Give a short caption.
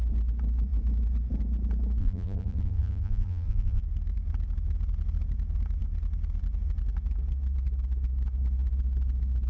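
Piper PA-28-180 Cherokee's four-cylinder Lycoming engine running at low power while the plane taxis, a steady low rumble.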